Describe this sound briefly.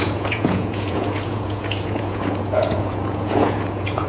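Close-miked chewing and mouth smacks of people eating rice and chilli chicken by hand, as scattered irregular clicks over a low steady hum.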